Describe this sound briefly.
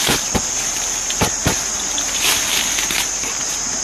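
Insects trilling in a steady, high-pitched drone, with intermittent rustling and crackling of dry leaves, twigs and branches as someone moves through undergrowth picking fruit.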